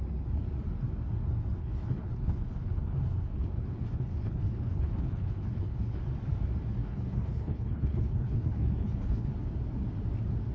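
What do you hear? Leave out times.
Steady low road rumble inside a moving car's cabin, the tyres running on a wet highway, with no siren heard.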